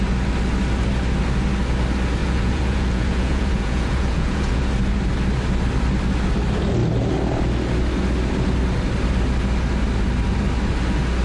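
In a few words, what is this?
car interior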